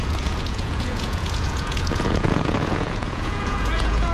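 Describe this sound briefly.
City street traffic.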